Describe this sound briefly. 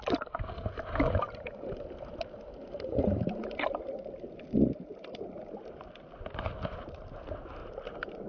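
Water gurgling and sloshing close to the microphone.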